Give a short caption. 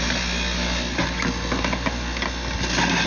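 Jack LaLanne's centrifugal juicer running with a steady motor hum while beets are shredded in it, with scattered crunching and rattling.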